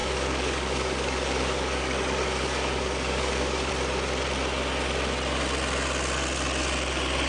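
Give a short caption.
Caterpillar 3013 three-cylinder diesel engine of a Ferris IS5000Z zero-turn mower running steadily, with a deep, even hum.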